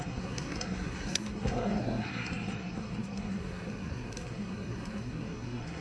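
Car engine idling, a steady low hum heard from inside the cabin.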